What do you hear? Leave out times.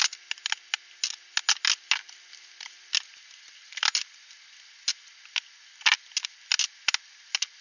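Hand tools snipping, prying and clicking on laptop battery cells as the packs are cut apart and the tabs stripped, with metal tools and cells clattering on the bench. The clicks and snips come rapidly and irregularly throughout.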